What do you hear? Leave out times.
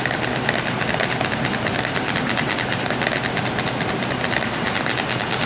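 Steel spoon rubbed over a 3D-printed chassis tube coated with iron paint, burnishing the metallic coat.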